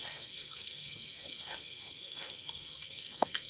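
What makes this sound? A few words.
insects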